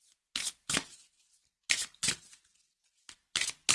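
Deck of oracle cards being shuffled by hand: about seven short bursts of shuffling, several in quick pairs, with quiet gaps between.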